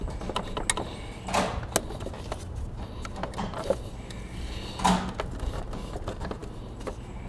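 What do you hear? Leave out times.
Scattered clicks, knocks and rubbing as a plastic transmission cooler line and its rubber hoses are handled and worked onto their fitting at the cooler.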